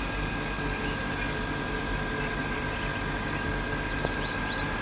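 Birds calling in a series of short, high, downward-sweeping chirps that come thicker near the end, over a steady low background hum.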